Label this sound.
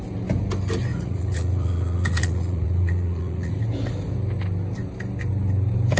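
connector clip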